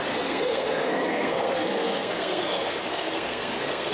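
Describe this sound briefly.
Forest ambience.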